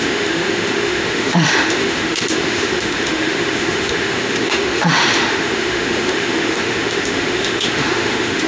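Light plastic clicks and taps as the small plastic doll's hair piece and head are handled and pressed back onto its body, about five in all, the loudest two about one and a half and five seconds in, over a steady low room hum.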